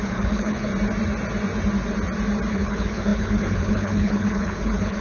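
A mass of honeybees buzzing around a comb frame freshly set into a new hive, a steady hum on one low droning pitch.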